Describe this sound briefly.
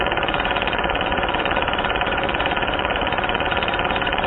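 Steady mechanical whirring drone of a cine film projector running, with a constant hum of fixed tones that does not change through the picture cuts.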